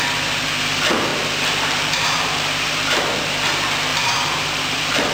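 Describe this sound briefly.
A cam-driven three-dimensional overwrapping machine runs steadily, wrapping boxes in BOPP film.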